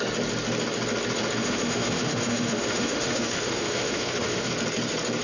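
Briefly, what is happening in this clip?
Standard Manufacturing Company Singer 15-clone sewing machine, hand-cranked, running steadily while it stitches through four layers of denim.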